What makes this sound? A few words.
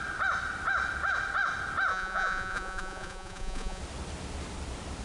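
bird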